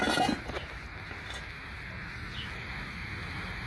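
A brief voice-like sound right at the start, then faint steady background hiss with nothing else in it.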